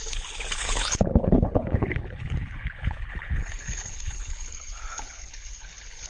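Water running steadily from a fountain spout and splashing, with knocks and rumbling from the camera being handled close by.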